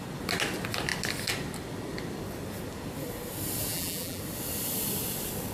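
A small foil sachet crinkling with a quick run of sharp ticks as it is opened, then dry yeast granules pouring from it into a bowl of flour with a soft hiss that swells twice.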